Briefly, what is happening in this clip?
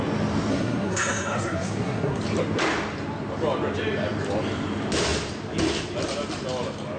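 Loaded barbell with bumper plates clanking and thudding through a clean and jerk: several sharp knocks of bar and plates. Indistinct voices and a steady gym hum run underneath.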